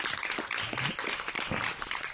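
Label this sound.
clapping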